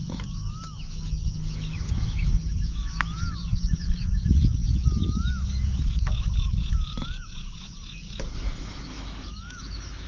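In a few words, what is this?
bird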